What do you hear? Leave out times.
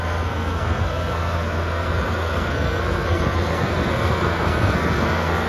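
Ford TW-20 tractor's six-cylinder turbo diesel running steadily under load, pulling a round baler that is picking up a windrow. The sound grows slowly louder as the tractor comes closer.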